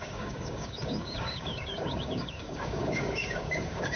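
Full-size Thomas the Tank Engine replica steam locomotive running on the track, a steady rough rumble. About a second in, a bird chirps a quick run of short, high, falling notes.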